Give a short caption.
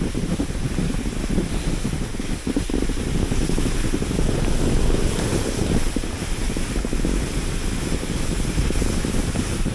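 Wind buffeting the microphone: a gusty, uneven low rumble with no pauses.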